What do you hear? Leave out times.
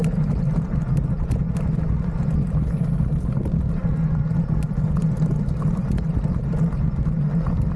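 Riding noise from a handlebar-mounted camera on a trail: a steady low rumble with frequent small clicks and rattles as the handlebars bounce over the rough ground.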